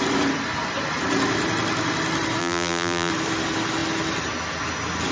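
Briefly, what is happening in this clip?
A machine running steadily with a constant hum.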